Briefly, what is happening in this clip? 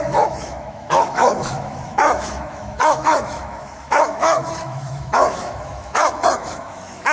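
Rottweiler barking repeatedly and aggressively.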